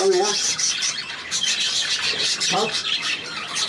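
A flock of budgerigars (budgies) chattering and chirping in an aviary: a steady, busy, high-pitched twitter. A man's voice makes two short sounds, one just after the start and one near three seconds in.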